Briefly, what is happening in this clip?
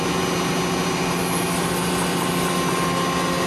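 Mori Seiki ZL150SMC CNC lathe running under power.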